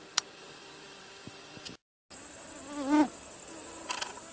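A faint steady hiss with a single sharp click, then, after a short cut, a loud, dense high-pitched chirring of meadow insects. A short pitched call rises and falls about three seconds in.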